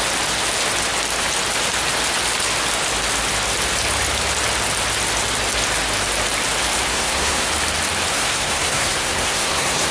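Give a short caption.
Steady heavy rain falling on broad leaves: an even hiss with fine ticks of individual drops, unchanging throughout.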